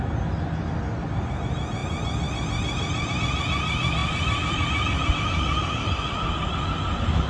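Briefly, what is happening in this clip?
Class 450 Desiro electric multiple unit pulling away from a station over a low rumble.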